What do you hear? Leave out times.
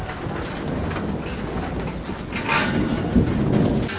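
Steel motorcycle frame hanging by wire from a steel-pipe rack being handled: light metallic clinks and knocks with rustling.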